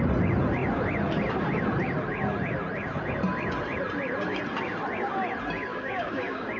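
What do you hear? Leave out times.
Rumble dying away after a volley of blank rounds from D-30 howitzers.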